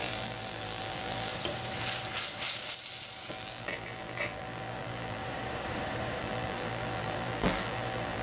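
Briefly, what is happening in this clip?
Food frying in a pan.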